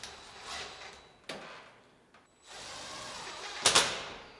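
Cordless drill driving sheet-metal screws through the stovepipe into the ceiling adapter, running in short spurts with a sharper, louder burst about four seconds in.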